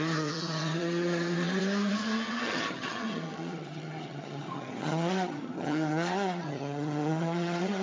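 Peugeot 106 slalom cars' four-cylinder engines revving through a tight bend, the pitch rising and falling with throttle and gear changes. About halfway through, a second car comes through with quick blips of revs.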